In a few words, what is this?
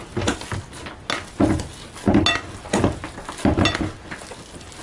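spray bottle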